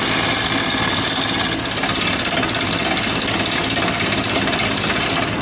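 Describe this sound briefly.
Wood lathe running with a steady motor hum while a bowl gouge makes light finishing cuts across the inside bottom of a spinning pear-wood bowl to clean up tear-out. The hiss of the cut starts and stops several times.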